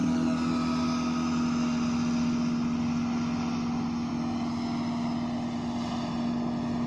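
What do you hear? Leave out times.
Powered paraglider's motor and propeller running at a steady high throttle, a continuous buzzing drone that slowly fades as the craft climbs away.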